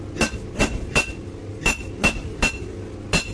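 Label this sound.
blacksmith hammer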